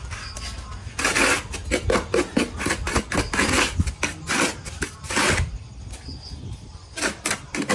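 Quick, irregular clicks and knocks, several a second, with a few longer scraping noises among them.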